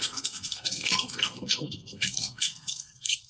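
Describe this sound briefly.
Cooked shrimp being peeled by hand.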